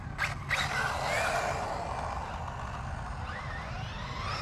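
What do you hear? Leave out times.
Nitro engine of a 1/8-scale RC buggy (Kyosho MP10) revving, its high whine climbing as it accelerates at full throttle into a jump.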